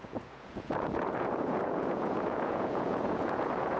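Strong wind buffeting the microphone: a few gusts in the first second, then a loud, steady rush from about a second in.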